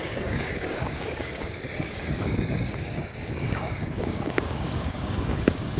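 Wind rushing and buffeting across the phone's microphone, with two sharp clicks in the second half.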